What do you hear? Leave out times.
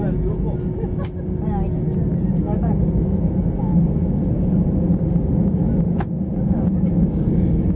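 Steady low drone in the cabin of an Airbus A320 taxiing after landing, with passengers' voices murmuring indistinctly over it.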